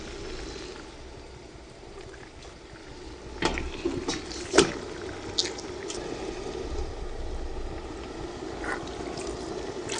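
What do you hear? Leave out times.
Water bubbling in a stainless steel steamer pot, with a few sharp clinks and knocks as whole fish are set into the perforated steel steamer basket.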